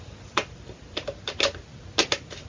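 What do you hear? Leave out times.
Plastic clicks and knocks of a Nerf foam-dart blaster as a part is worked back onto it: about nine short, sharp clicks at irregular intervals.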